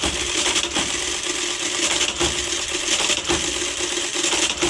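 Rheinmetall SAR IIc electromechanical calculator running an automatic division (1 divided by 7): its motor hums steadily under rapid mechanical clattering and sharp clacks as the carriage steps along.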